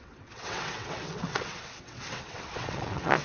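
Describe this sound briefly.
A soaked yellow sponge squeezed and kneaded by gloved hands in a sink of thick cleaner suds.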